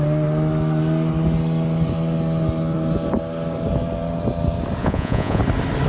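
Outboard motor on a small boat idling with a steady note, with a single sharp knock about three and a half seconds in. About five seconds in the engine opens up and the boat gets under way, with rushing water and wind on the microphone.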